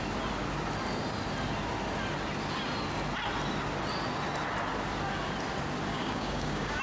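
Steady outdoor town hum, with two short bird calls, one about three and a half seconds in and one near the end.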